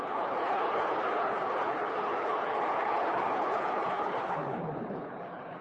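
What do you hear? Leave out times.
Stadium crowd cheering in two swells.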